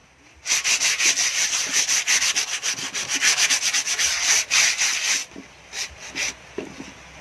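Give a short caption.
Sandpaper rubbed by hand over a rusty perforated steel speaker grille, sanding the rust off in quick back-and-forth strokes. The strokes come in long runs with two brief pauses.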